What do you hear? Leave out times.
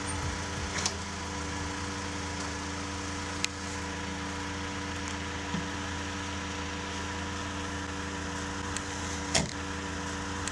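Car engine idling steadily, with a few sharp knocks.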